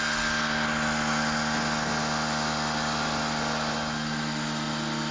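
Handheld hair dryer running steadily, its blowing noise easing down a little after about a second.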